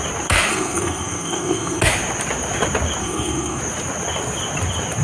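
Two sharp strikes of a long-handled hoe blade into the soil, about a second and a half apart, over steady high-pitched insect chirring.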